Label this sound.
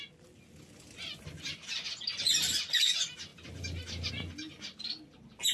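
parrots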